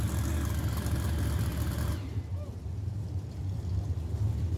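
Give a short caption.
Monster truck's supercharged V8 engine running low and steady at slow rolling speed.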